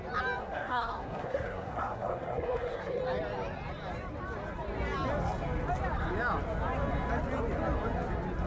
Ben Milam Hotel Demolition, Downtown, Houston, TX, USA - Ben Milam Hotel Demolition
The demolition of a ten story building, constructed near Union Station in 1928 to house traveling salesmen. The implosion was executed to make way for high rise luxury apartments. 400 holes were drilled, 350 lbs. of dynamite was inserted, and...